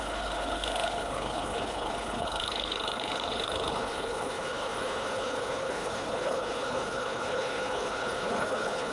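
Richpeace automatic template sewing machine stitching glove pieces. It runs steadily with a constant whine and stops abruptly at the very end.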